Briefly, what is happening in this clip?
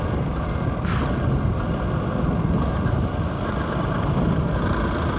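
Aprilia SX125 supermoto's 125 cc single-cylinder four-stroke engine running under way, with heavy wind rush on the microphone.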